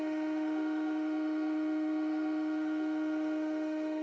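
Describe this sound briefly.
Tucson Roadrunners' arena goal horn sounding one loud, steady chord of several tones, starting abruptly and held without a break.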